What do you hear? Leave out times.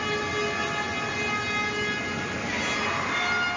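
Handheld air horns sounding long, steady blasts over crowd noise in a sports hall.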